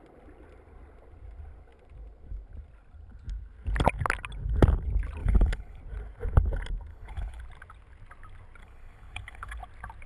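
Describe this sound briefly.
Muffled water rumble and scattered handling knocks, heard through a GoPro's waterproof housing underwater.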